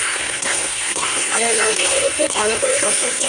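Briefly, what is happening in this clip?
Marinated duck pieces sizzling as they fry in a hot metal wok over a wood fire, with a metal spoon scraping and clicking against the pan as the meat is stirred.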